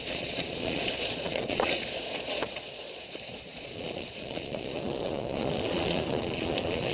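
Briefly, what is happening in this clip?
Mountain bike ridden downhill over a dry, leaf-covered forest trail: the tyres rolling through the leaves, with the bike rattling over bumps and wind rushing over the camera.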